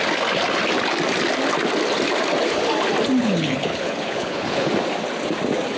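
Water trickling steadily from the spout of a shrine's purification fountain into its stone basin and spilling over the edge. It grows fainter about three seconds in.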